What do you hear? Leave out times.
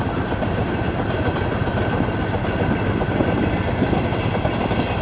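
Motorcycle engine running at low speed as the bike creeps through traffic, under a steady rumble and hiss of road and wind noise.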